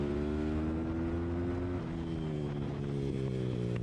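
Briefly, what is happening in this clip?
Pit bike's single-cylinder engine heard from on the bike during a track lap. Its pitch repeatedly drops as the throttle is rolled off into corners and climbs again as it accelerates out.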